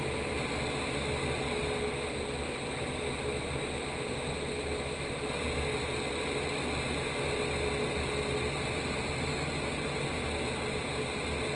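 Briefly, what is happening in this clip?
Indoor vertical wind tunnel running, heard from inside the flight chamber: a loud, even rush of air from the tunnel's fans with a steady hum underneath.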